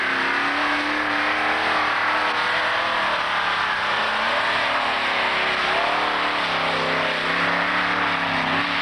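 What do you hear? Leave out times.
Pulling tractor's engine at full throttle hauling the weight sled down the track, its pitch wavering up and down over a loud, rough running noise.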